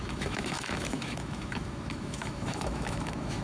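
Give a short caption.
Light clicks and knocks of plastic toys being handled on cardboard.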